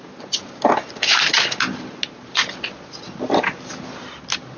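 Origami paper rustling and scraping as a long strip is folded lengthwise and the crease is pressed flat by hand: a string of short rustles and crinkles, busiest about one and a half seconds in.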